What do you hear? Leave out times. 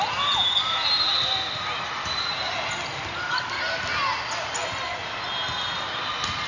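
Volleyball hall ambience: many voices talking and calling across a large echoing hall.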